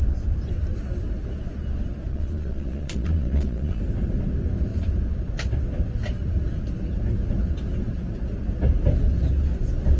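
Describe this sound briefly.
Steady low rumble heard inside the passenger cabin of an Alfa Pendular electric tilting train running at speed, with occasional faint clicks.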